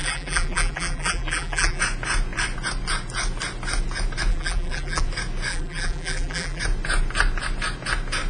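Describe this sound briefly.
A stick of brown chalk being scraped to make weathering powder.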